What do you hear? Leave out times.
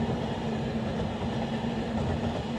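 Freight train of mostly empty intermodal container flat wagons running past at speed: a steady rumble of wheels on the rails, with a steady low hum throughout.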